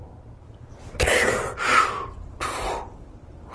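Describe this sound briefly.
A person's breath and mouth sounds, about five short puffs and gasps of air.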